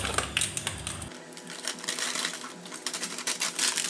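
Plastic instant-noodle seasoning sachets being handled and laid on the table: a quick, irregular run of small crinkling clicks.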